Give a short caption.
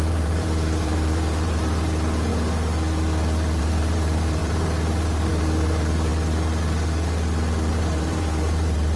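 Aircraft engine idling on standby: a steady low drone, with fainter held tones above it that come and go.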